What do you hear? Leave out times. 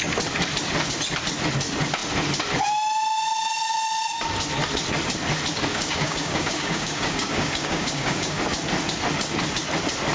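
Steam tank locomotive working hard at the head of a train, heard from an open carriage window behind it: steady exhaust beats and wheels on the rails.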